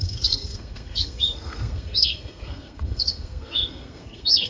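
Small birds chirping: short, high, arching chirps repeating about once or twice a second, over a low steady rumble.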